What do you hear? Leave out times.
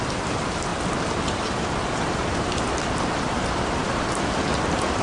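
Steady rain falling.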